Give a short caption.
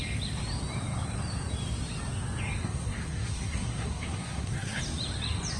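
Birds calling.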